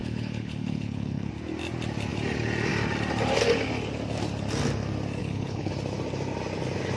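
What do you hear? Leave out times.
Dirt bikes riding past one after another on a gravel trail, each engine swelling as it nears and fading as it goes by, about four passes in all, with stones clattering under the tyres.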